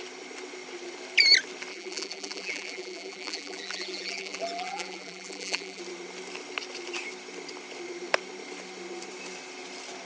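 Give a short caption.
Brown paper wrapping being handled and opened: continual crinkling and rustling.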